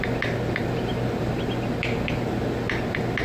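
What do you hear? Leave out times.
A newly hatched duckling struggling out of its egg.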